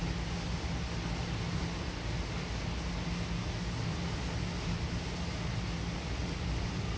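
Interior running noise of a Goninan K-set double-deck electric train in motion: a steady low rumble of wheels on rail and running gear, heard from inside the upper-deck saloon.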